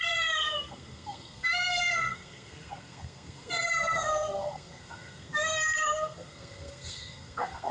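A kitten meowing repeatedly, four meows about two seconds apart. The kitten is stuck up on the roof beams and is meowing to be let down.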